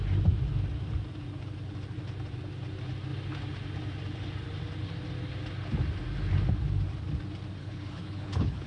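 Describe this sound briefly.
Car driving in the rain, heard from inside the cabin.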